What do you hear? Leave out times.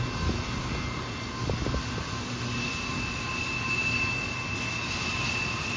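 Freight train passing: diesel locomotives droning low and steady, with thin steady high tones from the wheels on the rail.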